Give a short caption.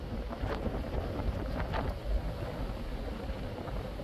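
Wind buffeting the microphone on the open deck of a container ship at sea, a steady rushing rumble.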